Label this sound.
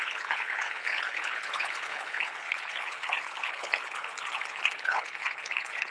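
applause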